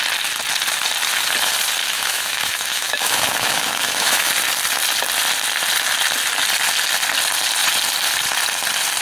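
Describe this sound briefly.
Small whole fish frying in hot oil in a steel frying pan: a steady sizzle with fine crackling throughout.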